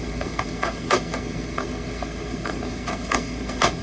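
A few short, light clicks over a low room hum, loudest about a second in and again near the end.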